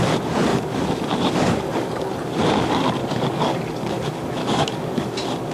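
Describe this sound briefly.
Wet squishing and rubbing of gloved hands working seasoning paste into whole raw fish in a glass baking dish, with irregular small clicks and scrapes.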